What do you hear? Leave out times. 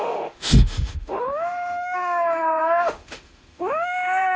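Kitten yowling in three long drawn-out calls that sag slightly in pitch, with a rough, breathy stretch between the first two.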